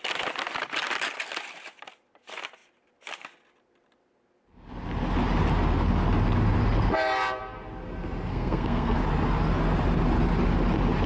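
Paper crackling as a crumpled sheet is unfolded, in bursts for about four seconds. Then a train's loud steady rumble starts about four seconds in, with a brief horn note a little before the middle of that stretch.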